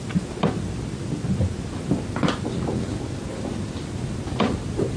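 Three sharp knocks or taps about two seconds apart, over a faint steady room hiss.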